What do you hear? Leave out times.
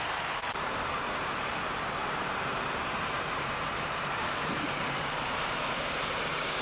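City street traffic on wet roads: a steady hiss of passing tyres.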